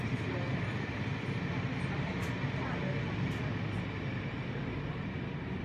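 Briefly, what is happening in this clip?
Automatic car wash running: steady noise of water spraying and wash machinery, with a continuous low hum and a faint high steady tone.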